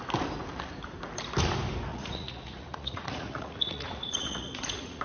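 Table tennis ball clicks: paddles striking the celluloid/plastic ball and the ball bouncing on the table, as sharp knocks at irregular intervals, with a few short high squeaks mixed in.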